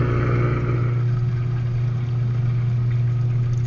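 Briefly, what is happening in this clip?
Samsung high-efficiency top-load washer spinning its drum, a steady low motor hum heard from inside the tub.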